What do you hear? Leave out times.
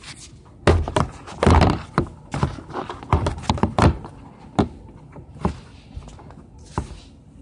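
Irregular handling knocks and thunks: the hand-held camera being moved about and bumped against a hard plastic Beyblade stadium.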